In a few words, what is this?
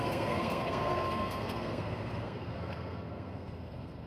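vehicle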